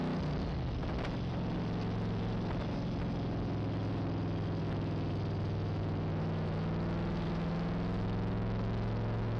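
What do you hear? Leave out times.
Cobra roadster's V8 engine pulling at road speed, its note rising and falling with the throttle.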